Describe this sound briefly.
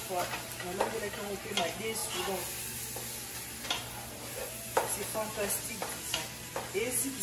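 Wooden spoon stirring sweet potato leaves and onions frying in a pot, with a steady sizzle and irregular knocks and scrapes of the spoon against the pot's sides.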